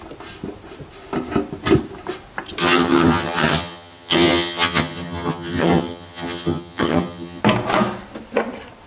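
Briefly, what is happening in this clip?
Irregular metallic clinks, knocks and scrapes as a steel U-bolt is test-fitted into a freshly cut slot in an ammo can's steel lid and the can is handled on a wooden bench. The sounds come in scattered clusters.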